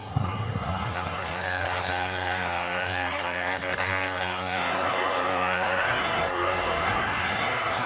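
Electric motor of a New Bright radio-controlled toy speedboat whining steadily at speed, with water churning from its propeller. The motor starts about half a second in, and its pitch rises a little partway through.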